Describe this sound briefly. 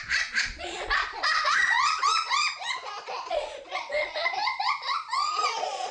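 Hearty, high-pitched human laughter in quick repeated ha-ha pulses.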